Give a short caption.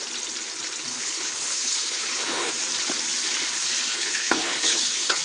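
Sliced onions sizzling in hot cooking oil in a metal pot, a steady frying hiss. A metal spoon stirring them clicks and knocks against the pot now and then.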